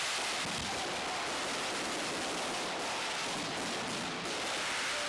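Aerial fireworks display in a dense barrage: shells bursting and stars crackling almost without pause, loud enough to push the recording to its limit throughout.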